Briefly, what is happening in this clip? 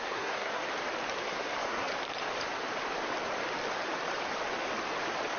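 Small mountain river rushing steadily over stones.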